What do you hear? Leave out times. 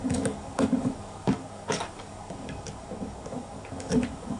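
Plastic K'nex rods and connectors clicking as they are handled and snapped into place, about a dozen sparse, irregular clicks.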